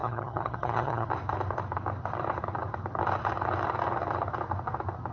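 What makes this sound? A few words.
fireworks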